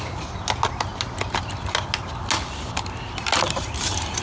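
Scattered light clicks and knocks of camping gear being handled and packed into a dry bag, with two sharper clicks about two and a half and three and a half seconds in.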